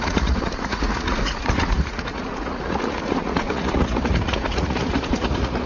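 Wind buffeting the microphone as a loud rumble, with many small clicks and rattles scattered through it.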